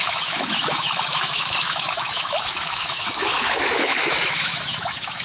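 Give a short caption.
A crowd of fish churning at a pond's surface: continuous light splashing and trickling water, with a few louder splashes.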